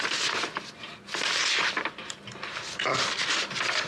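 Loose sheets of paper being handled and turned over, in a series of short rustles, the longest about one and a half seconds in.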